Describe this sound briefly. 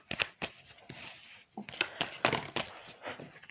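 A deck of oracle cards being shuffled and handled.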